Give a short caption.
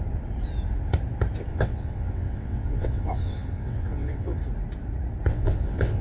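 Boxing gloves smacking into focus mitts in quick punch combinations.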